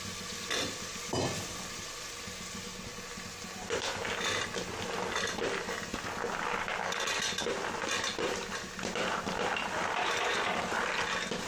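Diced peas, carrots and beans being tipped and scraped from a plate into an aluminium pressure cooker of frying masala: a dense run of clinks and rattles as the vegetables drop in, over a light sizzle. Two sharp knocks of the spatula on the cooker come about half a second in.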